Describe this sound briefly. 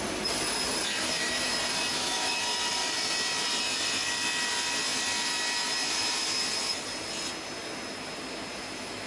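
Multi-rip circular saw machine running.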